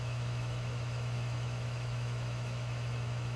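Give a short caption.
Bryant heat pump outdoor unit running steadily, a constant low hum with a fainter hiss above it and no change in pitch or level.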